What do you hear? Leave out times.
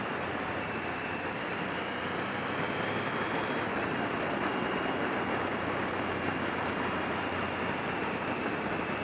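Motorcycle engine running under way, with heavy wind rush on the onboard microphone.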